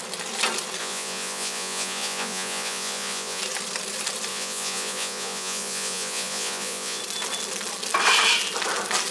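Cooked rice and scrambled egg sizzling steadily in a hot wok, with a few short metal ladle clinks near the start and a louder scrape about eight and a half seconds in as the ladle starts stirring the rice.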